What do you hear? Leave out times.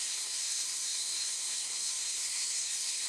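Parkside PDSSA 20-Li A1 cordless brushed impact driver sinking a 6 × 200 mm screw into a wooden beam.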